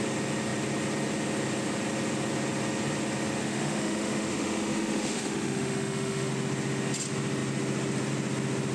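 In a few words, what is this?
diesel engine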